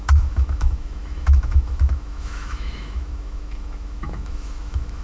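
Typing on a computer keyboard: irregular keystrokes, mostly in the first two seconds, then a pause and a few more keystrokes near the end.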